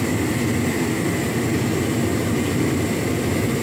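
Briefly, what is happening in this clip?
Hotpoint Ultima S-line tumble dryer running steadily on its turbo dry cycle: the motor, fan and turning drum make a constant drone with a faint high whine over it as the clothes tumble.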